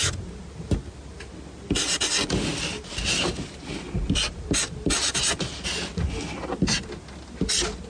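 Coloured paper strips scraping and rubbing on a desktop as they are slid into place. Short, irregular scratchy strokes, several a second, start about one and a half seconds in.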